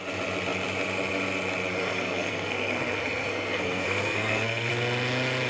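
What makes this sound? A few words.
mixer grinder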